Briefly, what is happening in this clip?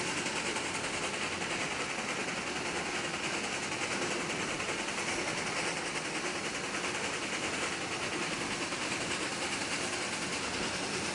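Two geared Shay steam locomotives double-heading a long, heavy train up a mountain grade: rapid, steady exhaust beats mixed with the clatter of the cars' wheels.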